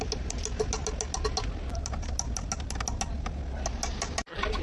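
A hammer tapping quickly on the valve spring retainers of a Hino six-cylinder diesel cylinder head, several sharp metal-on-metal taps a second, which seats the valve keepers. A steady low hum runs underneath.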